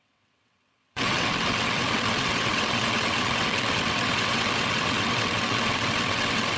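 Duramax turbodiesel V8 idling steadily while the transmission fluid level is checked at temperature. It starts abruptly about a second in.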